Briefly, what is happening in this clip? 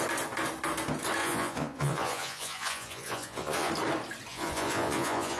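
Wire oven racks being scrubbed by hand in shallow water in a bathtub: irregular rubbing and splashing strokes, with the metal racks clinking and knocking against the tub.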